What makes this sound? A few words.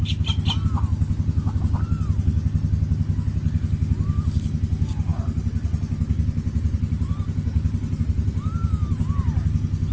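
kitten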